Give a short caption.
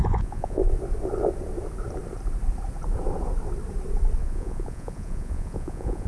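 Muffled water sloshing and low rumble heard through a camera held underwater.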